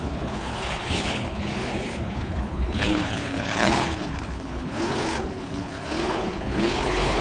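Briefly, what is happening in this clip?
Monster truck engines (supercharged big-block V8s) revving hard as the trucks race around the dirt track. The pitch rises and falls again and again as the drivers go on and off the throttle.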